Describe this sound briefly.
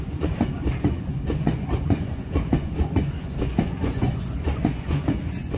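A freight train passes at speed.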